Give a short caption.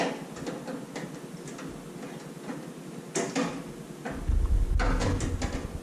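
Scattered light metallic clicks and knocks as hands handle a microwave oven's sheet-metal bottom panel.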